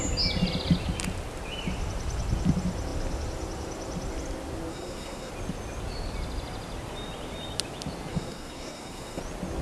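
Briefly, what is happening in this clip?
Spring woodland with a songbird's long, dry, even trills repeating. They are broken by scattered rustles and sharp cracks of someone stepping through brush and dry debris.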